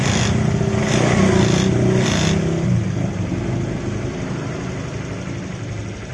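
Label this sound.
scooter engine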